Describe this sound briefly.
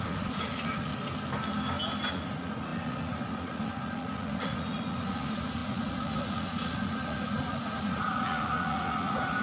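Steady mechanical drone of background machinery, with scattered light clicks and a crinkle of clear plastic wrapping as a new axle oil seal is unwrapped and handled.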